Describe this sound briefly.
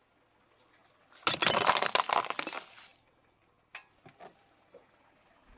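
A car tyre rolling over and crushing brittle objects, glass vials and ceramic among them: a series of separate bursts of cracking, crunching and glassy clinking, one per object.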